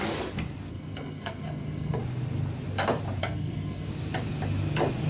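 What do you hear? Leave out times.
A screwdriver turning screws out of a CRT television's plastic back cover: irregular clicks and ticks from the driver tip and the turning screws.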